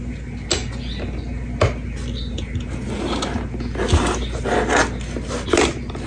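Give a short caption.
Irregular clicks, knocks and light scrapes of hands and a small tool working on a quad roller skate's wheels and axle hardware.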